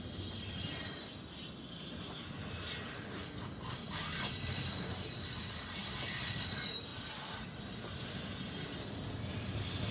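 Double-stack intermodal train's well cars rolling past close by: a steady low rumble of wheels on rail, with a high-pitched squeal that wavers and comes and goes.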